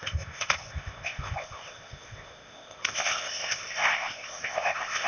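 Water splashing and sloshing as two people wade through a muddy pond dragging a seine net, in repeated surges that grow busier from about halfway in.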